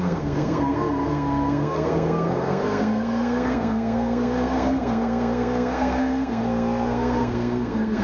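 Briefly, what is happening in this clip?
Renault Clio FA7 rally car engine heard from inside the cockpit, working hard: the revs climb and fall back in steps with each gear change.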